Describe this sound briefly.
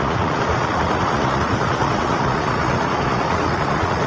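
Steady roadside traffic and engine noise, an even din with no single event standing out.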